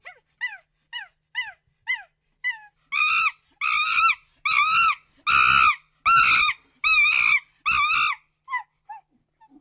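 A monkey calling in a series: short falling yelps about two a second, building about three seconds in into seven longer, louder wavering calls, then tapering off to a few short notes near the end.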